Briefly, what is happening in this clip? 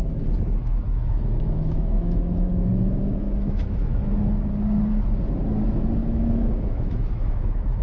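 2017 Chevrolet Corvette Grand Sport's 6.2-litre LT1 V8 heard from inside the cabin.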